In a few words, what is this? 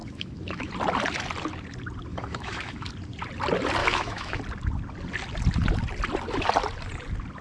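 kayak paddle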